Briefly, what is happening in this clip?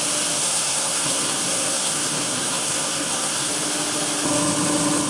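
Grain-handling machinery running steadily: a constant hum under a hiss of moving grain.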